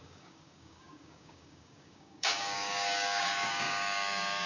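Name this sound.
pet clipper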